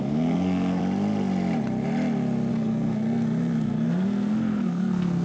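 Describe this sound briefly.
Ferrari F430 Spider's V8 running at low speed.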